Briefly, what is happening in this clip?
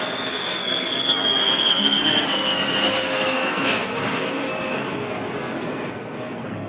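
White Knight Two carrier aircraft flying overhead on its four turbofan engines.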